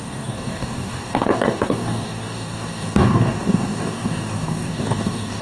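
Aerial fireworks bursting: a quick run of sharp cracks about one and a half seconds in, one loud single bang with an echoing tail about three seconds in, and another quick run of cracks near the end.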